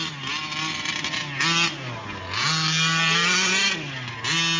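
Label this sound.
RC car engine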